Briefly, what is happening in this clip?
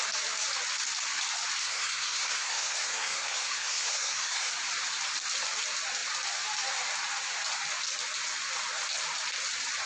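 Heavy rain pouring down and splashing on pavement, a steady dense hiss.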